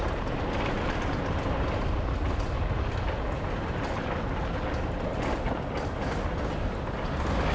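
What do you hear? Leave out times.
Steady rumble and road noise of a vehicle on the move.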